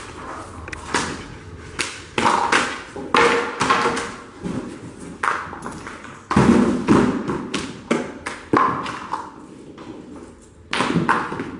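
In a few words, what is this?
knocks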